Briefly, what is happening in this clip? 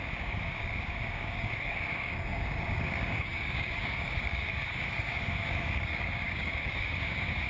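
Subaru driving along a paved road, heard from a camera mounted on the outside of the car: steady wind rush over the camera with engine and tyre noise.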